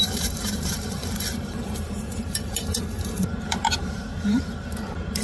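A few light clicks and scrapes of utensils against a small frying pan, over a steady low hum.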